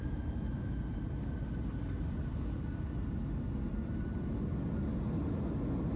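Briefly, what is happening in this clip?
Cabin noise of a Boeing 757-200 with Pratt & Whitney PW2037 engines, a loud steady rumble of engines and airflow while it descends into San Diego.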